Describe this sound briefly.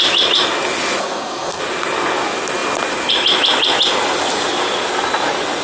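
Bird chirping.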